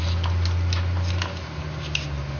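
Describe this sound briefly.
Scattered light plastic clicks and clacks of a Hot Wheels toy car and playset being handled, the car pushed along the plastic track and into the launcher tower.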